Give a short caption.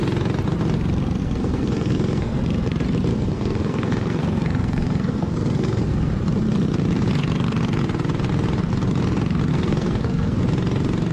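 Predator 212 single-cylinder kart engine running at a steady, moderate speed with no revving, the kart rolling at caution pace on the dirt track.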